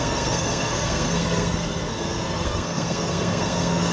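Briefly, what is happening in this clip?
Detroit Diesel Series 60 12.7 L inline-six turbo diesel of a Freightliner Columbia semi tractor running as the tractor drives slowly, a steady drone with a strong low hum.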